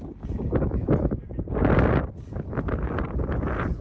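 Strong wind buffeting the phone's microphone: a loud rushing rumble that comes in gusts, loudest about halfway through.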